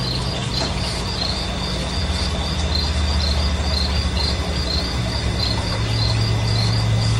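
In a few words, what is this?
cricket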